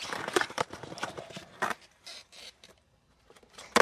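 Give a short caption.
Skateboard wheels rolling over concrete and paving, broken by sharp clacks and knocks of the board. The sound cuts off and comes back abruptly several times.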